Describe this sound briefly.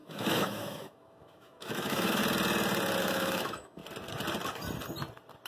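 Industrial straight-stitch sewing machine stitching a bag's fabric flap.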